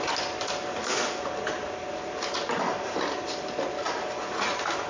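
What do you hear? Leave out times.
Irregular clicks, snaps and clatter of pliers squeezing plastic retaining tabs and a plastic bumper pad being worked loose from a rusted steel bumper, with a few louder sharp snaps scattered through.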